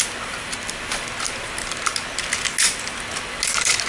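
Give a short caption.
Typing on a computer keyboard: faint, irregular runs of key clicks with short pauses between bursts.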